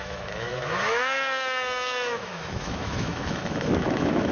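Snowmobile engine being throttled up: its pitch rises, holds for about a second and a half, then drops as the throttle is let off. After that comes a rough rushing noise.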